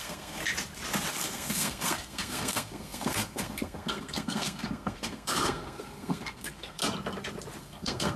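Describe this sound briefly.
Chihuahuas moving about in wire dog crates.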